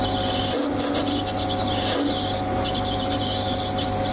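Sieg C3 mini lathe running with a steady motor hum and whine while a tangential (diamond) high-speed steel tool turns plastic stock, a hiss of cutting over the top. The cut is clean, with no rubbing from the cutting edges.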